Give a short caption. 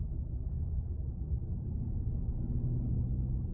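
Steady low rumble of a Ram 2500 pickup on the move, heard from inside its cab: engine and road noise.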